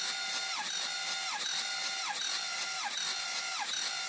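Starter motor cranking a never-fired, rebuilt Ford 6.0L Power Stroke V8 diesel with its glow plugs removed, for a compression test. A steady whine dips in pitch in an even rhythm, about every 0.6 s.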